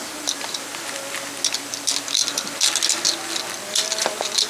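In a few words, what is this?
baby toys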